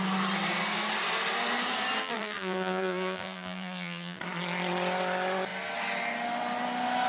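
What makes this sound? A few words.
race car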